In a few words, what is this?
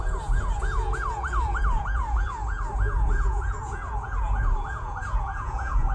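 police siren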